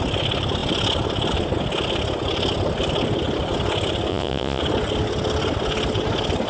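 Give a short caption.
Heavy diesel engine of a railway vehicle running steadily at idle.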